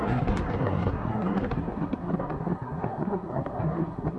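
Loud, continuous rumbling roar with scattered crackles.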